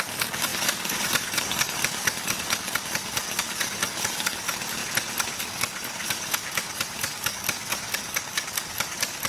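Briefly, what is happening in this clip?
Restored International Harvester 1 1/2 hp Model M single-cylinder stationary engine running unloaded.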